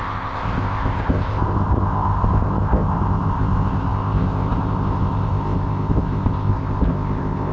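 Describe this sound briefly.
Wind buffeting the microphone of a camera on a moving bicycle, over steady road noise.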